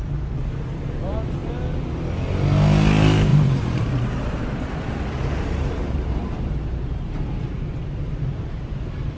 Tehran Province, Tehran, Tajrish Square, Iran - Tajrish square
Recorded with a zoom h6 recorder.
I was circling around the square.
شهرستان شمیرانات, استان تهران, ایران